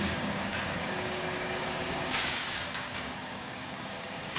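Napkin converting and packing machine running steadily, with a sudden loud burst of compressed-air hiss about halfway through, lasting about half a second, from its pneumatic air lines venting.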